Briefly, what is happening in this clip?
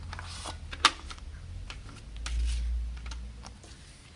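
Plastic CD jewel case and paper booklet being handled: several sharp plastic clicks and taps.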